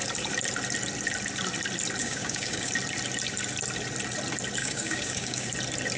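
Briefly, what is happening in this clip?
Aquarium water bubbling and trickling steadily, air bubbles and filter water splashing at the surface in a constant fizzing crackle, with a faint low hum underneath.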